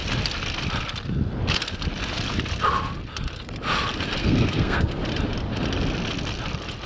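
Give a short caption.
Mountain bike riding over rock and dirt: tyres crunching, with the bike rattling and knocking over bumps.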